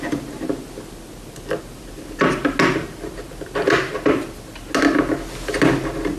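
Screwdriver and small screw clicking and tapping against the Jetson Orin Nano carrier board as the M.2 SSD is screwed down in its slot: a string of short, sharp clicks, the louder ones from about halfway through.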